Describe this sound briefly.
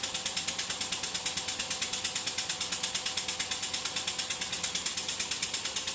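Model horizontal steam engine running steadily under full load, belt-driving a small DC generator.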